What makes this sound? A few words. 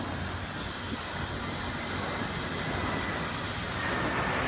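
jet aircraft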